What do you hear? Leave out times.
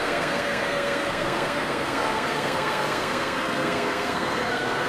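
Running noise of a Sendai Subway 1000N-series train heard from inside the car: a steady rumble of wheels on rail under the whine of the traction motors.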